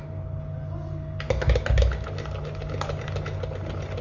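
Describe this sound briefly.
A whisk beating a soft, sticky yeast dough in a glass bowl: rapid clicking and tapping against the glass.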